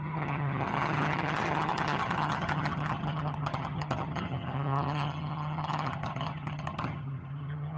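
Rally car driving past at full throttle, loudest about one to three seconds in. The engine note climbs and cuts back at each gear change, around four and five and a half seconds in. Sharp cracks and pops from the exhaust run throughout.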